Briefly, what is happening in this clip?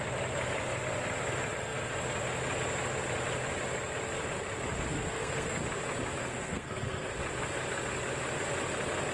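Heavy diesel truck engine idling steadily, a constant low drone with a broad rushing noise over it.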